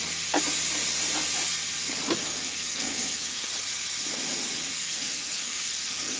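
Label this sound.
metal lathe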